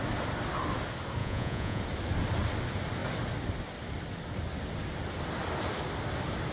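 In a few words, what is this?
wind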